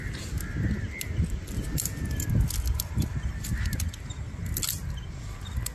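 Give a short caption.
Crows cawing repeatedly over a steady low rumble, with scattered sharp clicks and snaps.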